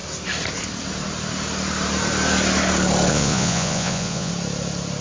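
A motorbike engine running nearby, a steady hum that grows to its loudest about three seconds in and then eases off. There is a single sharp click less than a second in.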